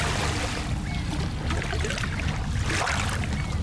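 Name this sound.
lake waves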